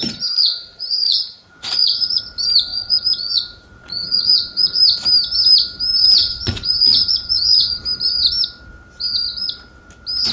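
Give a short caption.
Day-old chicks peeping.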